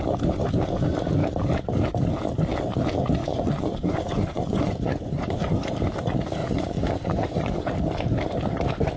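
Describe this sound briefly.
Livestock hooves clattering and shuffling over the ground.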